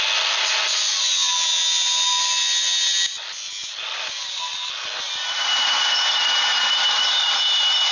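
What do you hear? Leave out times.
Cordless angle grinder grinding paint off a steel hitch plate.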